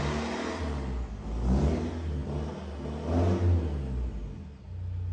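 Toyota Hilux Vigo's 2KD four-cylinder turbo-diesel revved three times, about two seconds apart, settling back to idle between revs. It exhausts through a straight pipe with an HKS muffler held against the tailpipe to try its sound.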